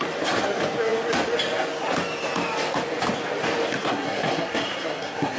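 Car assembly line: an irregular run of sharp clicks and knocks, about three a second, as a plastic bumper panel is pushed and clipped onto the body, over a steady machine hum.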